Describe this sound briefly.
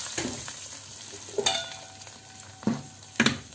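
Hot tempering oil with mustard seeds, dried red chillies and curry leaves sizzling in a pot of yogurt curry.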